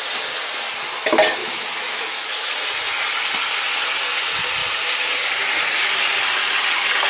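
Food sizzling in a pot on the stove, a steady hiss, with one sharp knock about one and a half seconds in.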